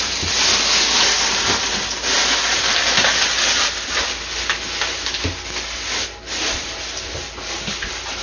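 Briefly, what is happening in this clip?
Kitchen work sounds.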